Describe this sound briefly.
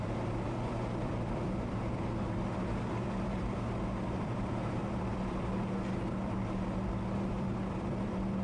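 A vehicle driving at a steady speed: a constant engine drone with a low, even hum over road noise.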